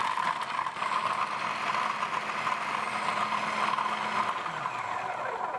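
Electric food processor running, its spinning blade grinding baked oat biscuits and melted butter into crumbs; a steady motor hum with the crumbs churning in the bowl, stopping shortly before the end.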